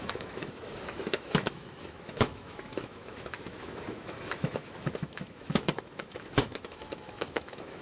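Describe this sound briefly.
Aerial fireworks shells bursting in an irregular string of bangs and crackles, with a few much louder reports among them.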